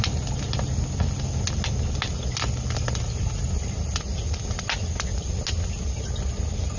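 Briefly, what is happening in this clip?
Insects trilling steadily in a high band, with scattered sharp clicks and knocks.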